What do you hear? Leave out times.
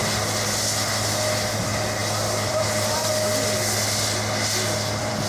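Steady mechanical hum with a constant whine and a hiss that swells and fades, from a steam-hauled train standing at rest.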